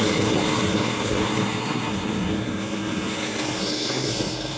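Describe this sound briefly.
JCB backhoe loader's diesel engine running under load as its front bucket pushes and scrapes crushed stone along the road surface.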